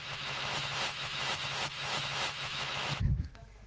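Audience applauding with some laughter, a dense patter of claps that cuts off suddenly about three seconds in.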